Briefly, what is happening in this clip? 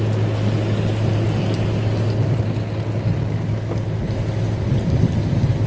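Steady rain falling, an even hiss with a constant low hum underneath.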